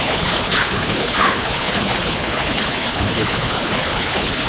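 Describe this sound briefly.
Low, murmured conversation over a steady rushing background noise, with a few faint clicks.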